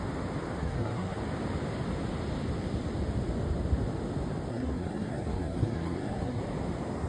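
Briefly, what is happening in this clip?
Surf from a rough sea breaking on the beach: a steady wash of waves, with wind rumbling on the microphone.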